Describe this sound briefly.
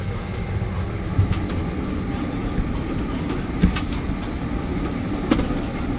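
Airliner cabin ambience: a steady hum of the ventilation system with a low constant tone, broken now and then by a few sharp knocks and clicks.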